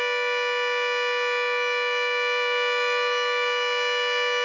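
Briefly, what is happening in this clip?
Electromechanical warning siren with twin horns, sounding on a routine test and heard loud from right underneath.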